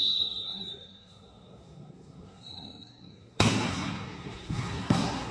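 Referee's whistle blast fading away with the hall's echo, then a second short whistle. About three and a half seconds in, a volleyball is struck hard on the serve, followed by more ball hits.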